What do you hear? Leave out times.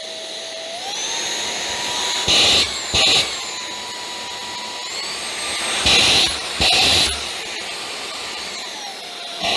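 UMLo S9 cordless stick vacuum's motor running, its whine stepping up and down in pitch as the suction setting is changed, up to its highest power. Short loud rushes of air come in pairs several times.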